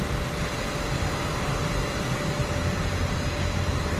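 Steady mechanical hum and hiss of a fan-like machine running, with a faint steady whine over it.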